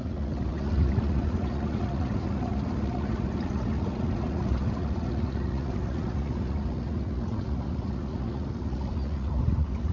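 A small skiff's outboard motor running steadily under way, a constant low drone with wind buffeting the microphone.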